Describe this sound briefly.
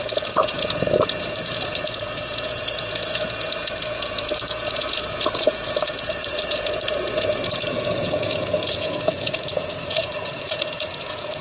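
Underwater ambience on a rocky reef: a dense, irregular crackle of sharp clicks throughout, over a steady low hum and a steady high hum.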